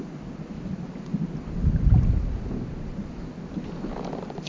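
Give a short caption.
Open-water ambience from a small kayak: wind on the microphone with low gusting rumbles, water lapping at the plastic hull and scattered knocks from handling fishing gear.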